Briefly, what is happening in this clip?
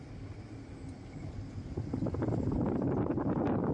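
Steady road noise of a moving car heard from inside the cabin.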